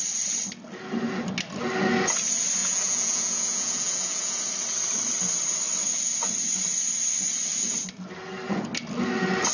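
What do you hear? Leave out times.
Richpeace automatic pattern sewing machine running steadily as it stitches a shoe upper.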